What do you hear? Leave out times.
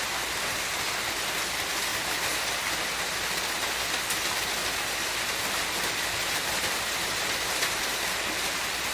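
Steady rain falling as an even hiss.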